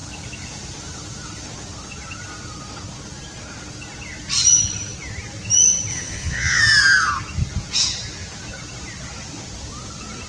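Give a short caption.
Leucistic white Australian magpie calling: several short calls spread through.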